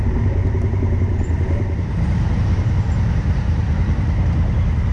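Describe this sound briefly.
Adventure motorcycle engine running at town speed, a steady low rumble, heard from a camera on the rider.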